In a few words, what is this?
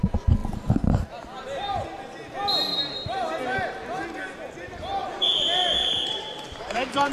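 whistle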